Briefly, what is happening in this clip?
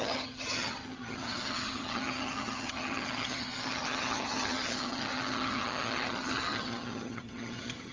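1/8-scale RC buggy with a 1900 kV brushless motor driven hard on loose sandy dirt.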